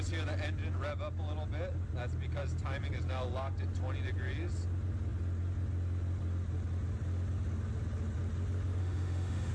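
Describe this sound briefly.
Stroked 2.2-litre Tomei SR20DET four-cylinder engine idling steadily with a deep, even hum, its ignition timing locked at 20 degrees for a timing-light check.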